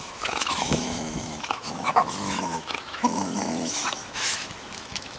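Dogs growling in rough play: several low growls, each about half a second long, with knocks and scrapes in between.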